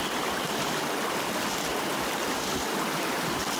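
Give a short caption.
Shallow river running over stones and gravel.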